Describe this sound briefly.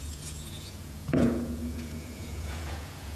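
QSP 149 Swordfish folding knife being worked open and shut in the hand: four sharp metallic clicks of the blade snapping into place, the first two loudest.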